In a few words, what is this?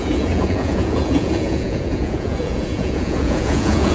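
train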